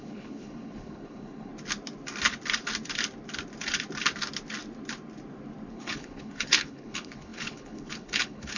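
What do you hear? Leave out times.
A 3x3 speedcube being turned by hand: bursts of rapid plastic clicks as the layers are turned, with short pauses between the bursts while the solver recalls the memorised sequence blindfolded.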